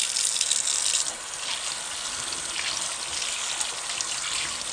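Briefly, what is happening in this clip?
Kitchen faucet running steadily into a stainless steel sink while hands are rubbed and rinsed under the stream.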